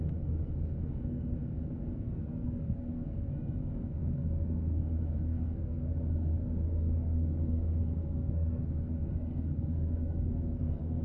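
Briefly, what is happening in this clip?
Cabin noise of a Boeing 737-800 heard from a window seat over the wing while climbing out: the steady drone of its CFM56-7B turbofan engines and rushing air, with a deep hum and a faint steady whine above it.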